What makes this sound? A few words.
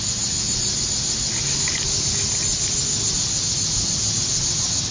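insects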